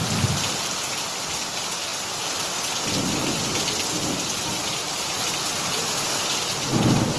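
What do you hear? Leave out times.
Heavy tropical rain pouring steadily, with low rumbles of thunder swelling several times.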